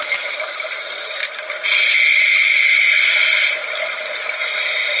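Scuba regulator hissing as a diver breathes in, one steady hiss of just under two seconds starting about two seconds in, heard underwater over a low steady background.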